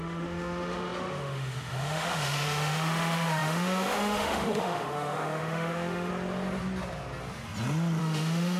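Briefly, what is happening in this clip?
Modified hillclimb race cars, several in turn, accelerating hard up a winding road, their engine revs climbing and dropping through gear changes and lifts for the bends.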